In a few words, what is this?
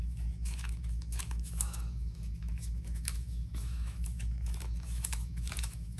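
plastic wrap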